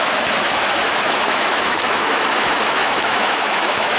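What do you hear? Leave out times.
Shallow creek running over rocks, a steady rush of flowing water.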